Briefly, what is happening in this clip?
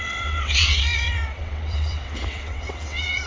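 Stray cats meowing over and over.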